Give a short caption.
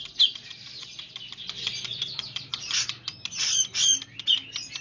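Grey-cheeked bulbul (cucak jenggot) chattering loudly, with rapid trills and harsh notes in quick bursts.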